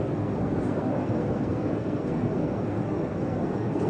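Steady room noise in a hall: an even low rush without speech, with a faint thin high tone coming in about a second in.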